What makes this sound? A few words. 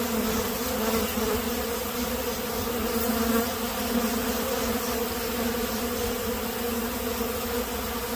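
honeybee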